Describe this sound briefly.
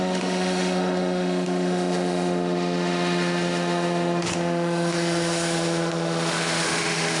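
A steady mechanical hum with several overtones from a motor or fan running without pause.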